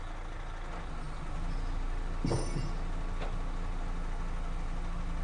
all the mornings of the ... - feb 5 2013 tue
Maribor, Slovenia, 5 February 2013, ~09:00